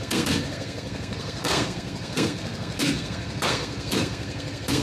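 Fireworks bursting overhead: about a dozen sharp bangs at uneven intervals, one or two a second, some in quick pairs, over a steady low hum.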